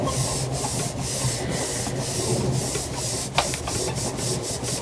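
A small handheld pad rubbed back and forth over a stamp in a stamping platform. The soft rubbing strokes come about twice a second.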